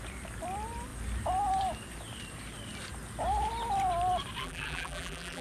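Cats meowing: about five short calls that rise and fall in pitch, one after another, the longest lasting about a second near the middle.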